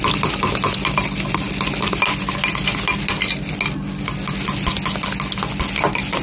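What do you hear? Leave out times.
Metal chopsticks whisking batter in a bowl, clicking quickly against the bowl's sides.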